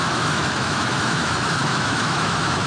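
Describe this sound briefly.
Loud, steady roar of hurricane wind and heavy surf, unbroken throughout.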